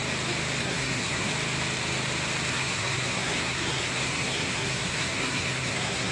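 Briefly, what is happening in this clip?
A boat's engine running steadily, with heavy rain falling on the water.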